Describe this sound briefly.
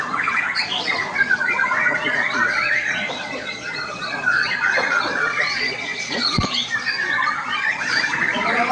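Many caged songbirds singing at once in a dense, overlapping chorus of quick chirps and trills. Three sharp knocks cut through it.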